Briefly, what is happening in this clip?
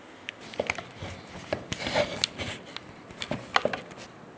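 Close handling noise.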